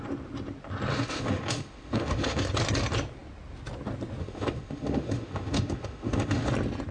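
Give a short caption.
Small 3D-printed articulated opossum figure being flexed and moved by hand: its plastic segments click and rattle in irregular clusters of light taps.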